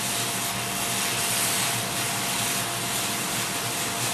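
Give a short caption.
Stick-welding arc from a 6011 rod run off a TIG welder's torch, crackling and sizzling steadily through a long continuous bead.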